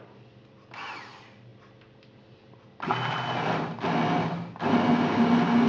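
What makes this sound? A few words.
blender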